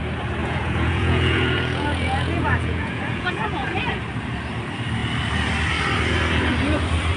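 Roadside traffic: motor vehicle engines running and passing, with a steady low hum, and people's voices in the background.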